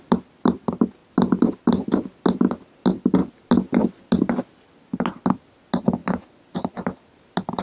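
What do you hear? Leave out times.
Long fingernails tapping on a hard, glossy printed cover.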